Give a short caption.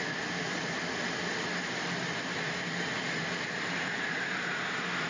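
Steady jet engine and airflow noise inside the rear cockpit of a Eurofighter Typhoon descending on approach to land, its twin EJ200 turbofans running with faint whine tones drifting above the rush.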